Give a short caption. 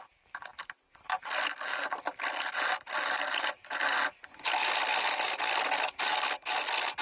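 Flat metal blade scraping and rubbing against the aluminium back plate of a powered subwoofer amplifier in short, irregular strokes.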